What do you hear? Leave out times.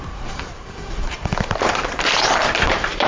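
Photography umbrella being handled and opened: several short rustles and crinkles of its fabric.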